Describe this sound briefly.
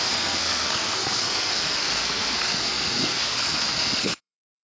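City street ambience: a steady hiss with a low traffic rumble.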